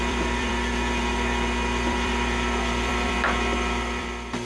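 Steady electrical mains hum with one short, light click about three and a half seconds in; the deepest part of the hum drops out near the end.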